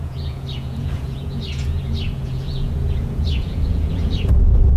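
Birds chirping in short repeated calls over a steady low hum. About four and a half seconds in, a sudden loud, deep rumble sets in and the birdsong stops.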